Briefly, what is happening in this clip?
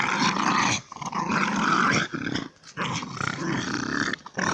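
Dogs growling in rough play while tugging at a stick between them: long growls broken by short pauses.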